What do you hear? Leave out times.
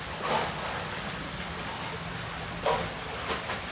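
Plastic bags crinkling and rustling as caramel popcorn is packed by hand.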